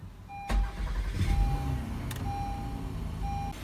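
A van's engine starting about a second in and then idling steadily. A dashboard warning chime beeps about four times over it.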